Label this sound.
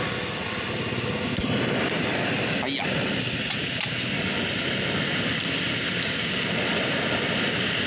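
engine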